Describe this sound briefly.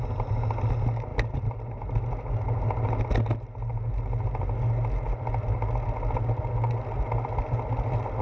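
Bicycle riding over wet pavement, heard through a handlebar-mounted GoPro in its housing: a loud, steady low rumble of wind and road vibration, with frequent small knocks and rattles as the bike goes over bumps.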